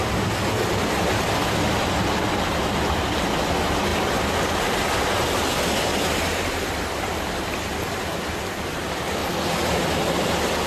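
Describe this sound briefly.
Surf breaking and washing up a sandy beach.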